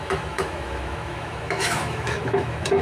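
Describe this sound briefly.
Steel serving spoon scooping thick curry out of a pan and into a glass bowl: soft scraping and several sharp clinks of metal on the pan and bowl.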